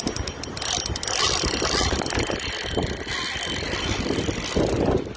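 Spinning reel clicking and whirring as a hooked fish is fought, over wind rumbling on the phone's microphone.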